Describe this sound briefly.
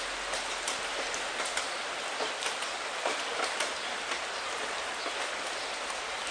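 Steady rain against a window pane: an even hiss with many scattered sharp ticks of individual drops striking the glass.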